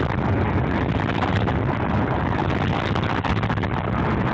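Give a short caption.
Class 37 diesel-electric locomotives running under power as they pull slowly away, a loud, steady engine drone through a mobile phone's microphone.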